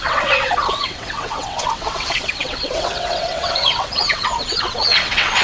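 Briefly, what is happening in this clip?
A flock of free-range chickens.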